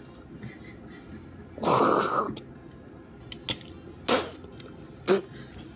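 A person coughs hard once, about two seconds in, with a mouthful of capelin caviar and ketchup, followed by a few short, sharp sounds.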